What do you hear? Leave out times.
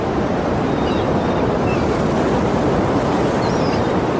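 Sea surf washing steadily.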